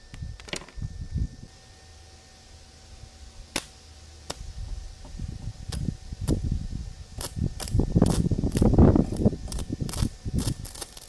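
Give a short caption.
Stick-welding arc run off car batteries: the welding rod crackles and pops against a steel bracket.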